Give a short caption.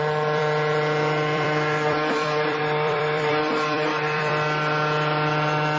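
AOKE CNC flatbed cutter running, its cutting head working through a red coil-loop car floor mat: a steady, even machine hum with a noisy cutting sound over it.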